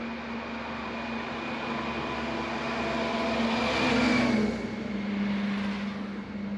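A lorry passes on the road alongside, its noise building to a peak about four and a half seconds in and then dropping in pitch as it goes by, over a steady hiss of road and wind noise from riding a bicycle.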